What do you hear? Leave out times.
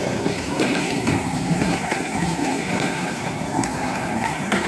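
O gauge model diesel shunter running along the track: a steady whirr from its electric motor and gears.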